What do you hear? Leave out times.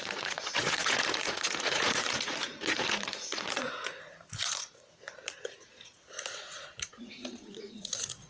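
A foil crisp packet crinkling close up as a hand works in it, mixed with crisps being crunched and chewed through a gum shield.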